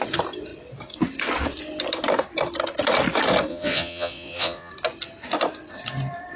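Irregular clicks, taps and rustling of a stiff plate sheet being handled and pressed against a motorcycle's rear undertail. A hand brushes close to the microphone right at the start, and the loudest rustle comes about three seconds in.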